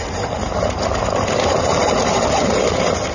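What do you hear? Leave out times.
1/10-scale RC rock crawler on an Injora full-metal chassis with a forward-mounted gearbox, driving slowly over dirt and rock: its electric drivetrain running, with tyres scraping and crunching on stone.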